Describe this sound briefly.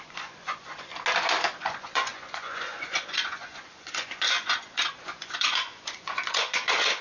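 Plastic cassette tapes and their hard plastic cases being handled, opened and shut: an irregular run of clicks, clacks and rattles.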